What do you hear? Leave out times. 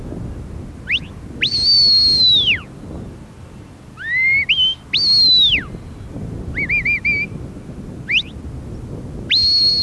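A sheepdog handler's whistle commands to a working border collie: a series of shrill whistles.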